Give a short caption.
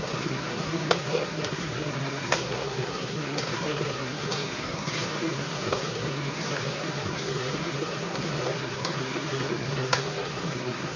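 Sweet potato slices sizzling and bubbling in hot oil in a wok, turned now and then by a metal slotted spoon that clicks against the pan, with a steady low hum underneath.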